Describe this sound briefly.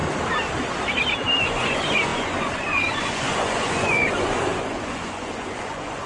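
Ocean surf: waves washing in a steady rushing noise.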